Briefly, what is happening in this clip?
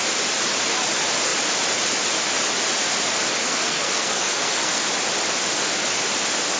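Whitewater rapids tumbling over rock on a creek: a steady, unbroken rush of water, loud and hissy.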